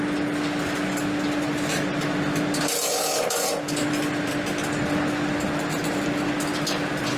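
Boat trailer's hand winch being cranked, clicking irregularly, as a polyethylene catamaran hull is drawn up onto the aluminium trailer, with a louder scraping noise lasting under a second about three seconds in. A steady engine hum runs underneath.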